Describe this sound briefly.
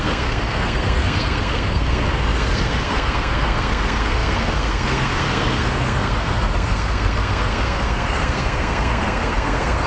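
Steady city road traffic: cars and a city bus passing on the road beside the sidewalk.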